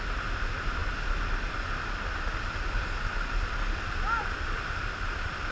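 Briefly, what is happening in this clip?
Steady rushing of a FlowRider sheet-wave machine: a fast, thin sheet of pumped water pouring up over the ride surface and breaking into foam, with a low rumble underneath.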